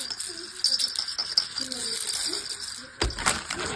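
A plush baby rattle shaken by hand, its insides giving a light, fast, high rattle. About three seconds in there is one louder knock as the toy is set down on plastic packaging.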